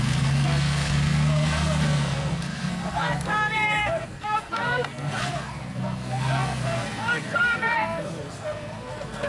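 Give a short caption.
A motor vehicle driving past.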